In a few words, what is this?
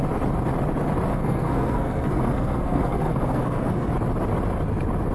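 car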